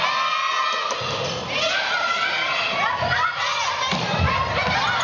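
Volleyball struck sharply on the serve right at the start, then young voices shouting and cheering through the rally, with several dull thuds on the wooden gym floor.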